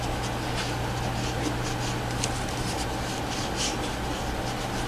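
A cotton swab rubbing around a small metal skateboard ball-bearing ring to clean it: soft, irregular scratchy strokes, several a second, over a steady low hum.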